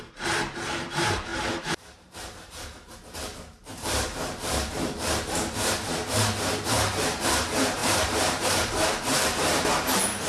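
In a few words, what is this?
hand saw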